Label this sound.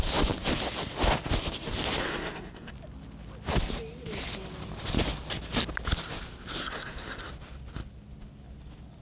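handling noise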